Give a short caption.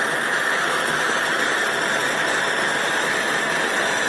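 Large butane gas torch burning at full flame: a loud, steady rushing hiss of the gas jet that holds unchanged throughout.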